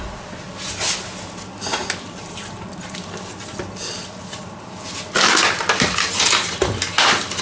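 Soft, over-oiled pizza dough being kneaded by hand on a wooden board, with sticky squelching and slapping. The kneading is faint at first and gets busier and louder from about halfway. A single knock comes right at the start.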